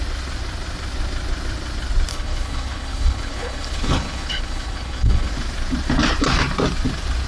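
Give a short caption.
Off-road 4x4 SUV crawling slowly over rough, rutted ground, its engine a steady low rumble.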